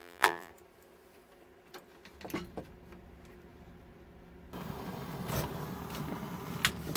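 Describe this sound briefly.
Gas range oven being lit by hand.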